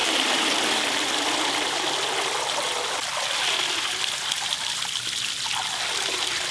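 Garden hose water running steadily into a cooler full of water, splashing as autumn olive berries are tipped in from a plastic colander to wash them.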